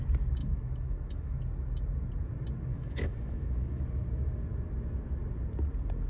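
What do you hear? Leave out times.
Car driving, heard from inside the cabin.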